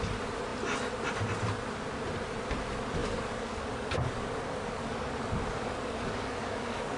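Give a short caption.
Honeybee colony humming steadily in an opened hive. A few short knocks and clicks come from the hive covers and smoker being handled.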